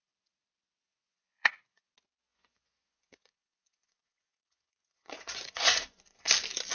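Foil wrapper of a Topps trading-card pack being torn open and crinkled in the hands, in two bursts of tearing near the end. A single light click comes about one and a half seconds in.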